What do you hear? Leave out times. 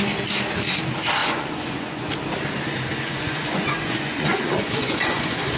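Rail-guided transfer vehicle moving along its floor track under a steel frame load, against factory machinery noise.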